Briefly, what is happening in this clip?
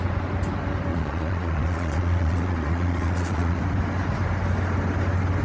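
Canadian Pacific Holiday Train's freight cars rolling past on the rails, a steady low rumble that grows gradually louder as the train departs.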